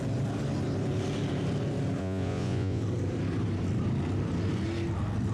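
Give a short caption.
Small Jeep's engine running hard under load as it churns through deep mud and water, the revs rising and falling a little, with a steady wash of mud and water noise from the tyres.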